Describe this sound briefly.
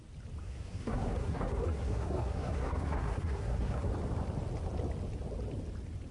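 Rolling thunder with rain.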